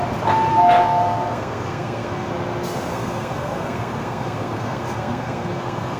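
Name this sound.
train chime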